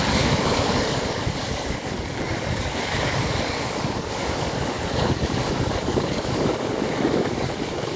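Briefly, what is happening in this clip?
Sea surf.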